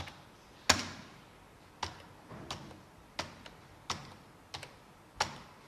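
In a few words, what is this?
computer keyboard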